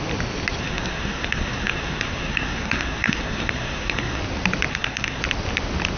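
Raindrops ticking on the camera housing: scattered sharp ticks at irregular intervals, several a second, over a quiet background.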